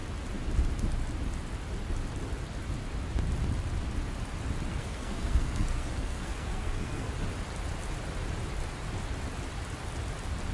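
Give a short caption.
Steady rain falling, with low rolling thunder throughout.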